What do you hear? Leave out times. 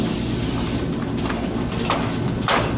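Retractable banner stand being handled: the banner sheet rubs and rustles against hands and pole in soft hissy stretches.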